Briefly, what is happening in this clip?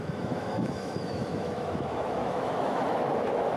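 BMW X5 SUV driving into hard-packed plowed snow.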